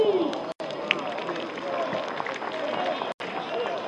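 A man's loud shout at the moment a goal goes in, falling in pitch over about half a second, followed by scattered shouts and voices from players and the few people around the pitch as the goal is celebrated.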